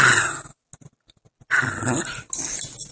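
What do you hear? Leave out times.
Australian cattle dog grumbling and growling.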